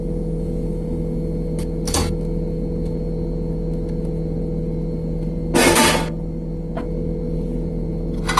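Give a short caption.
Hot oil sizzling and crackling in a kadai as a breadcrumb-coated fried ice cream ball deep-fries, over a steady low hum.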